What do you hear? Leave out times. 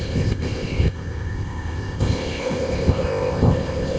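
Avanti West Coast Class 390 Pendolino electric train running past along the platform.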